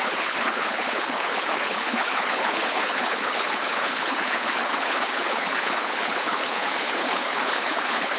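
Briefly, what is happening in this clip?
Rushing stream water pouring over rocks in a small cascade.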